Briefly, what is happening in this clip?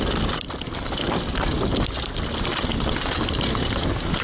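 Downhill mountain bike riding over loose scree and rock: tyres crunching on stones and the bike rattling and knocking over the bumps, with wind buffeting the microphone.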